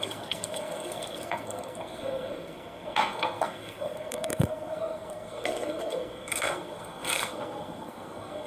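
Steel spoon stirring a thin gravy, just loosened with water, in a clay pot: liquid sloshing, with a few sharp clinks of the spoon against the pot, the loudest about four seconds in.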